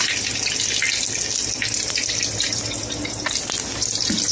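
Fried apple pies sizzling in hot oil, a steady crackling hiss, with a couple of light clicks of a utensil about three and a half seconds in.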